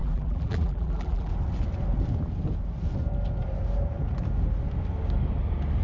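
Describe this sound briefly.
Semi-truck diesel engine idling with a steady low rumble.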